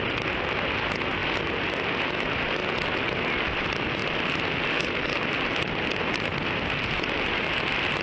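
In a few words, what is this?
fireworks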